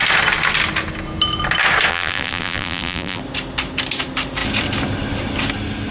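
Chopped hazelnuts and slivered almonds clattering onto a parchment-lined baking sheet in two quick bursts of small rattles. A few scattered ticks follow as the nuts are spread out by hand.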